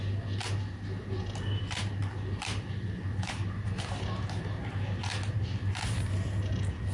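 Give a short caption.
Stickerless 3x3 Rubik's-type cube being turned by hand.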